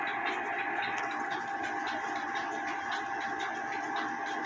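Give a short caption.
Bare spring-driven movement of a 1928 Lux Blossom Time clock, with a hairspring balance escapement, ticking quickly and evenly. It is running out of its case again after its shifted pallet fork was reset.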